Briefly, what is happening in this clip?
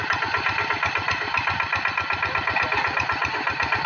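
Single-cylinder diesel engine of a two-wheel hand tractor chugging steadily under load while pulling a harrow through soil.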